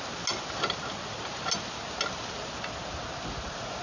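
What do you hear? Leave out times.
Irregular clicks, taps and scrapes of a screwdriver and screws against the sheet-metal housing of an automatic float valve as it is assembled by hand.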